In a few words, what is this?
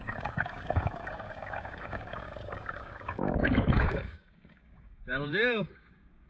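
underwater water noise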